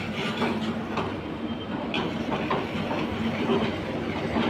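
Steady rushing noise at a lit gas stove while butter melts in a metal pan, with a few sharp clicks of a metal spoon against the pan.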